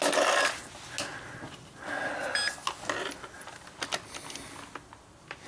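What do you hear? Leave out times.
A camera on a gimbal being picked up and handled after a dog knocked it over.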